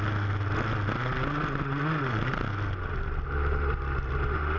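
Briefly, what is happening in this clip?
Dirt bike engine heard from a camera on the rear fender, revving up and falling back again and again as the rider accelerates and shifts across rough ground. Knocks from bumps and thrown dirt, and wind noise, run under the engine.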